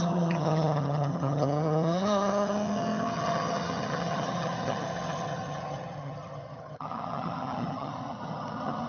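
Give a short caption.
Front-wheel-drive rally car engines, among them a Ford Focus rally car, revving hard on a gravel stage: the pitch climbs under acceleration and drops sharply at each gear change or lift, over and over.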